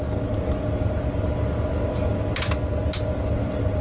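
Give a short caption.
Steady mechanical hum throughout, with a few sharp clicks of multimeter probe tips touching the receiver's circuit board.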